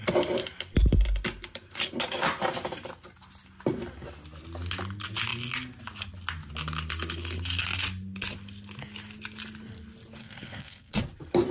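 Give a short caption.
Paper cone and surround of a small oval speaker being cut with a utility knife and torn out of its metal frame: irregular scraping, cracking and tearing.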